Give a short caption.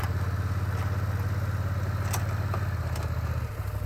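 Polaris Sportsman ATV engine running under load while pushing a V-plow through thin snow over a lawn, with scattered clicks, knocks and scraping from the blade.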